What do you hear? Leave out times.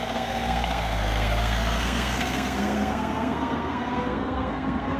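DB class 425 electric multiple unit pulling away, its traction drive whining in several tones that climb slowly in pitch as it gathers speed, over a low rumble.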